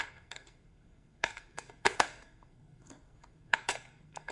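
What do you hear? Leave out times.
Irregular clicks, taps and rattles of hard plastic being handled as a toy doll is put together: its battery-compartment cover is taken off and batteries are pressed into the compartment.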